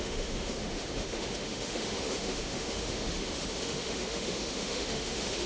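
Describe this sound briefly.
Heavy rain falling on the roof and windshield of a moving Daihatsu Terios, with steady tyre noise on the wet road inside the cabin.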